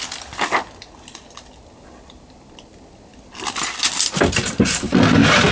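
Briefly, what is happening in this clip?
Handling noise from unpacking a small metal wood stove and its sheet-metal panels from a wooden crate.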